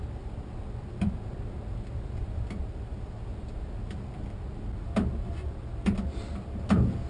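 Irregular clicks and knocks of tools and parts being handled while a car is stripped for parts, about half a dozen sharp strikes, the loudest about three quarters of the way in, over a steady low rumble.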